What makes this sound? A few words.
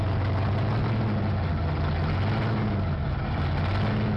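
car engine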